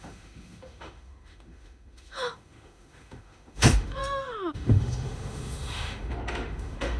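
A ship's cabin door being opened and shut: a loud knock about four seconds in, a brief squeal that rises and falls, then a second knock about a second later.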